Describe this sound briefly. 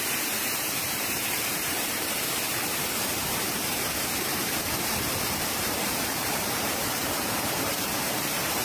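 Waterfall pouring and crashing over rock: a steady, loud rush of falling water with strong hiss.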